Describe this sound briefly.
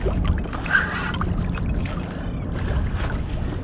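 Wind buffeting a kayak-mounted camera's microphone and water lapping against the kayak hull, a steady rushing with a few faint clicks and splashes.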